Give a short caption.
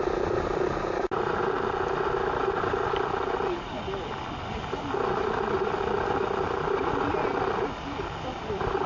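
Birds giving short, falling calls again and again over a steady low hum that cuts in and out several times.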